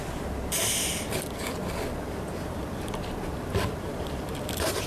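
Plastic spatula scraping frozen ice cream off a cold ice-cream-roll tray, trying to roll it up. There is a burst of scraping about a second in and two short knocks near the end, over a steady hiss.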